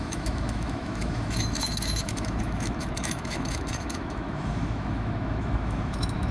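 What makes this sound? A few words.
spray gun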